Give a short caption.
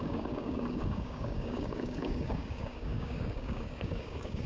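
Wind buffeting the microphone over the rumble and rattle of a Pivot Trail 429 mountain bike rolling over rocky dirt singletrack, with scattered clicks and knocks from stones under the tyres.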